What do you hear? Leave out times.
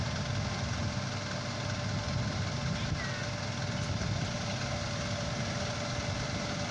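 Kobelco SK75 excavator's diesel engine running steadily under load as the machine crawls on its tracks up a loading ramp, with a steady whine.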